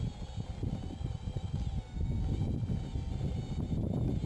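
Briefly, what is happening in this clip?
Wind buffeting the microphone in uneven gusts, over a faint steady whine from the electric drive of a radio-controlled bulldozer working a dirt pile.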